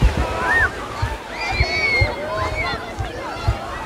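Distant, indistinct voices of people outdoors, with soft low thuds of the walker's footsteps on the path at an irregular pace.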